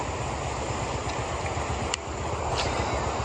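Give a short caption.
Steady rush of a fast-flowing river.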